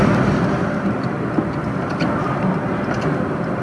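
Steady background din of a shop's arcade area, with a few faint clicks.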